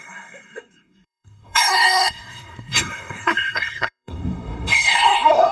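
A handheld air horn gives one short, loud blast about two seconds in, followed by clattering knocks. Later a person lets out a loud cry of fright that wavers up and down in pitch.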